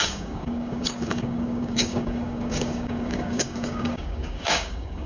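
Light sharp clicks and taps, about one a second, as printed labels are peeled off and pressed onto plastic storage-container lids, over a faint steady hum.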